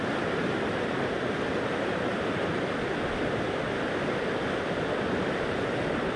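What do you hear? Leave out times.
Swollen, muddy floodwater of Arroyo Paredon Creek rushing in spate, a steady unbroken wash of noise.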